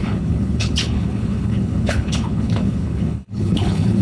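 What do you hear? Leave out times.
A mop is being pushed and dragged across a parquet floor, giving short squeaks at each stroke, over a steady low hum.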